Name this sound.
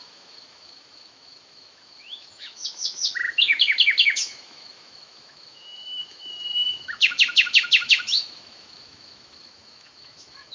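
songbird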